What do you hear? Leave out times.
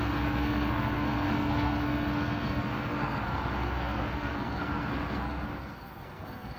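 Amtrak Pacific Surfliner passenger train passing close under a diesel locomotive: a steady, loud rumble with a held humming tone.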